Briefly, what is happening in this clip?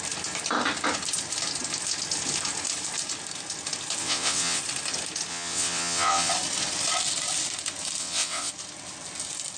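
Sausages frying in hot oil in a nonstick pot over a gas flame.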